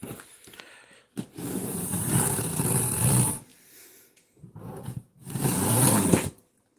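A blade slitting the packing tape along the seam of a cardboard box. Two long scratchy strokes, the first starting about a second in and the second near the end, with a few lighter scrapes between.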